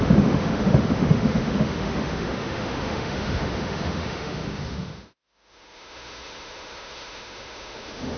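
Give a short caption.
Thunderstorm: steady rain with rolling thunder.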